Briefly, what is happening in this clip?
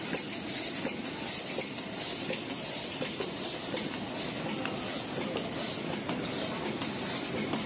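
High-speed paper cup making machines running: a steady mechanical clatter with evenly repeating clicks as the cup-forming turret cycles.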